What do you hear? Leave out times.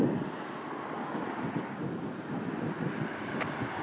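Federal Signal 2001-SRN rotating electromechanical warning siren sounding during a monthly test, heard from a distance with wind on the microphone.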